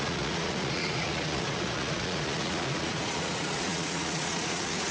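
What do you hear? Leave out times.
A pack of small race-car engines running together in a loud, steady, overlapping buzz as the cars lap a flat oval, echoing through a large indoor arena.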